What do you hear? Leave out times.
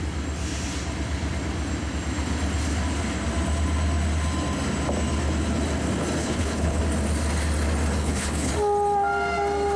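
Approaching passenger train: a deep, steady locomotive rumble.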